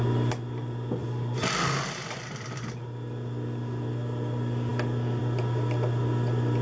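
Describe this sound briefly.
Consew 206RB industrial sewing machine with its motor running, a steady hum.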